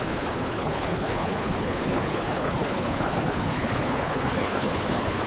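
Steady rushing of a waterfall: an even hiss with no separate events.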